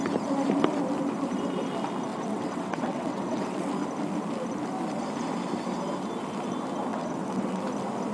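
Steady background noise with a few scattered light clicks and knocks, from a handheld phone being carried along as its holder walks.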